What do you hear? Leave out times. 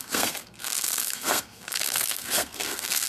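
Bead slime being squeezed, folded and pressed between the hands, making repeated crackly, crunching pops with each press.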